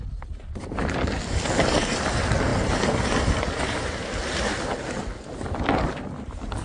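Gusty wind blowing on the microphone with a low rumble, and a large plastic tarp rustling in it. The gust builds about half a second in and eases off near the end.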